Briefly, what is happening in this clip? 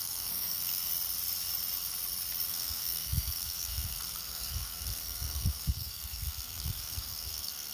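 Regner Nr. 102 live steam garden-railway tram running.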